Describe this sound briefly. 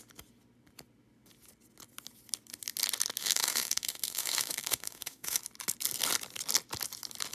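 A trading-card pack's foil wrapper being torn open and crinkled by hand.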